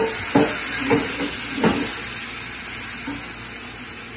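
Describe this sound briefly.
A hot frying pan hissing and sizzling.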